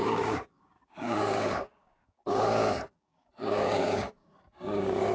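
Brown bear calling five times in steady succession, each call loud and just under a second long, about one every second and a bit.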